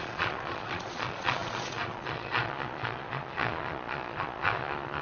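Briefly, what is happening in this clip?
CNJ 0-6-0 steam locomotive No. 113 and its train running, with a rapid, irregular clatter of short beats over a steady hiss, getting slightly louder.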